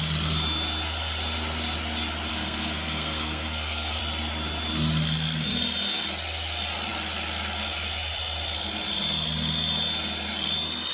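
Corded Porter-Cable angle grinder with a 180-grit sanding disc running steadily with a high whine as it sands the painted steel edges of a pickup bed. Near the end it is switched off and the whine falls away as the disc spins down.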